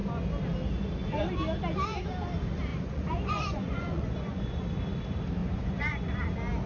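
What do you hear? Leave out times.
Snatches of people talking, heard over a steady low street rumble.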